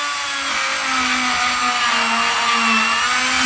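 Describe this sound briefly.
Dremel rotary tool with a small sanding disc, whining at high speed as it grinds inside a tub faucet's valve-stem hole to clean buildup off the threads.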